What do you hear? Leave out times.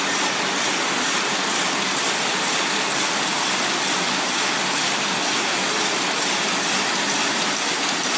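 Nanjiang HD-330 roll-fed square-bottom paper bag machine running in production, a loud, steady, fast mechanical clatter as it feeds, glues and forms paper bags.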